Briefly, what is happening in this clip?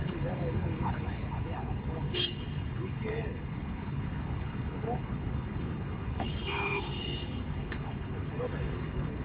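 Busy road traffic with motorcycle and scooter engines running, a steady low engine hum and vehicle horns sounding a few times, with indistinct voices.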